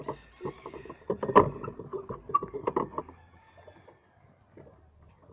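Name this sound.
rooster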